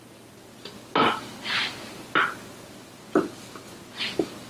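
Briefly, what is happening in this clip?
A spatula scraping and knocking against a stainless steel mixing bowl as the last of the batter is scraped out into loaf pans: a string of about eight short, sharp knocks and scrapes.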